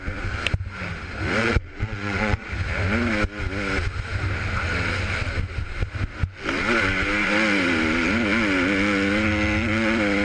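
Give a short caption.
Honda CRF150R motocross bike's four-stroke single-cylinder engine at race pace, heard from a camera on the bike: the engine note rises and falls as the rider works the throttle through the gears, with several short dips where the throttle snaps shut.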